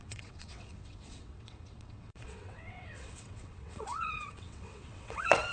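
Kitten meowing three times, short high calls that rise and fall in pitch, starting about two and a half seconds in, the last one the loudest.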